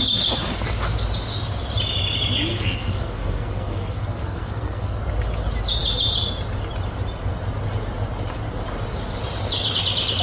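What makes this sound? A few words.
bird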